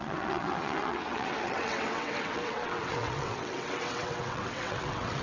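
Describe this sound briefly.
Race car engines running on a short oval track, several at once. Their pitch rises and falls as the cars go by and round the turns.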